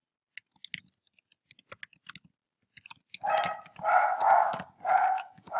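Typing on a computer keyboard: scattered light key clicks. From about three seconds in, a run of six or seven louder, muffled sounds about half a second apart.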